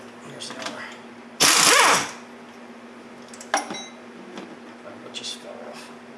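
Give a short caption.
Metal tools and parts clinking and knocking as a car's wiper linkage is unbolted, over a steady hum.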